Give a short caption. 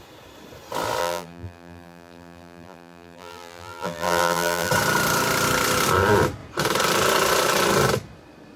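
Power drill driving screws into wood.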